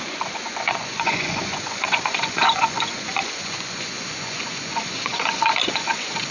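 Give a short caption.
Two water buffalo fighting with locked horns, heard as bursts of rapid clicking and crackling from horns and hooves in dry rice stubble, several times with pauses between.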